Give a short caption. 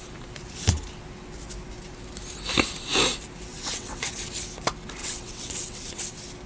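Stack of baseball trading cards being thumbed through by hand: card edges sliding and rubbing against each other in a run of soft light strokes.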